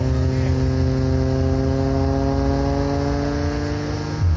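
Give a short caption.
Aerobatic propeller plane's piston engine running.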